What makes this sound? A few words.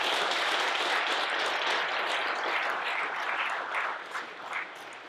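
applause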